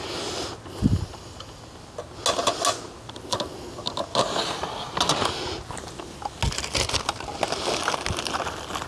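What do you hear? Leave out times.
Plastic and a silver-sided cloth being handled and folded, crinkling and rustling on and off.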